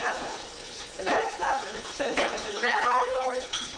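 Dishes and cutlery clinking at a kitchen sink as they are washed, under indistinct talk.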